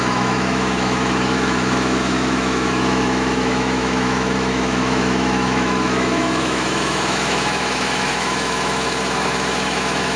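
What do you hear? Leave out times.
Kubota B2140 compact tractor's diesel engine running steadily while driving a rotary tiller through a flooded paddy field.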